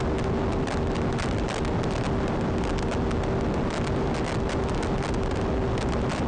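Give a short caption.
Aprilia Tuono 660 parallel-twin engine held at high revs at about 200 km/h, a steady engine tone under heavy wind rush buffeting the rider's microphone.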